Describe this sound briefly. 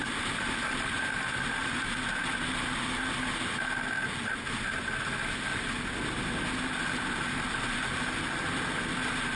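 Snowmobile engine running steadily at speed, with wind on the microphone.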